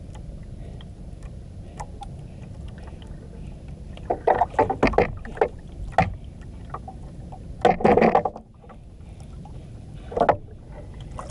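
Water lapping and wind around a small outrigger banka, a steady low wash. Several clusters of short, loud bursts break in about halfway through and again near the end.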